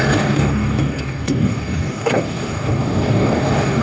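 A car engine running steadily, with road traffic. Sharp knocks cut through it about half a second in, again at about a second and a half (the loudest), and just after two seconds.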